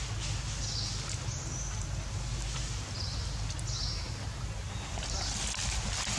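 Dry leaves and twigs rustling and crackling, with sharp snaps, starting in the last couple of seconds over a steady low outdoor rumble. Faint high chirps sound now and then in the first half.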